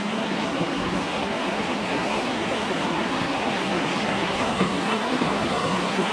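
Creek water rushing and splashing steadily over rocks in a small cascade, fading out at the very end.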